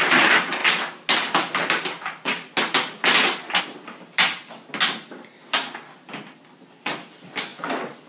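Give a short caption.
Wooden toy blocks clacking as they are rummaged out of a plastic bin and set down and stacked on a wooden floor.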